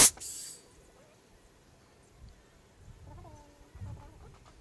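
Compressed-air extruder gun on a compressor hose gives one loud, sharp blast of air just after the start, followed by a short hiss as it drives boilie paste out of the tube.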